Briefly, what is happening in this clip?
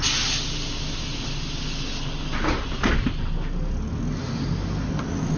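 Scania OmniLink city bus with a 9-litre diesel.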